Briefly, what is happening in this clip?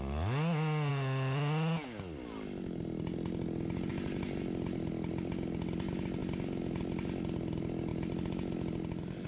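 Chainsaw cutting into the base of a rotten oak trunk. Its engine revs up and down several times.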